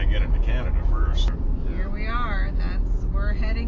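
Road and engine noise inside a moving vehicle's cabin, a steady low rumble, with a person talking over it.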